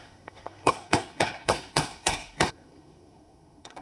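Hammer blows on the greenhouse's metal frame: seven quick, sharp strikes at about three a second, which stop a little after halfway through.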